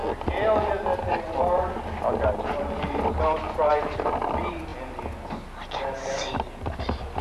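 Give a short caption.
Indistinct chatter of several people's voices, with scattered knocks and footfalls.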